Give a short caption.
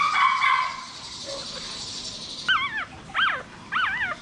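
Newborn puppy crying as its front dewclaw is snipped off with small scissors.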